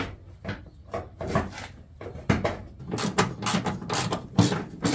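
Irregular knocks, clicks and scrapes of a plastic rear bumper cover being pushed into place against a car body and fastened by hand from inside the rear quarter.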